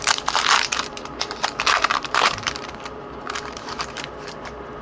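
Foil wrapper of a Topps baseball card pack being torn open and crinkled as the cards are slid out. The crackling is densest in the first three seconds, loudest about two seconds in, then trails off to a few light crinkles.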